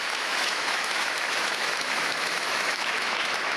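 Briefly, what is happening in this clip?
Audience applauding a finished ice dance routine, steady.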